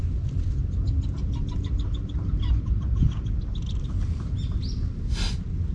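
A domestic cat giving one short meow about five seconds in, over a steady low rumble and faint short chirps and ticks.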